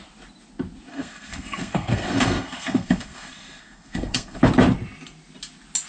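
Metal clicks, clanks and scrapes of a hand wrench working a seized, corroded bolt on an old gas-pump housing, with a louder clunk about four and a half seconds in as he puts force on it.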